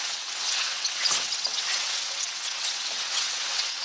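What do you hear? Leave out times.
Sliced onions, bell peppers and tomatoes frying in very hot olive oil on high heat: a steady sizzle.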